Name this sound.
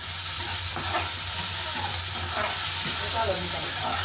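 frying food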